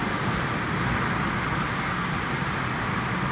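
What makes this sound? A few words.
car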